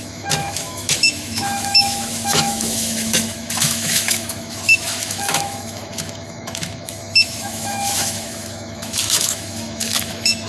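Supermarket checkout: a barcode scanner gives short beeps at irregular intervals as items are scanned, over the clatter of packets, a bottle and cans being set down on a steel counter.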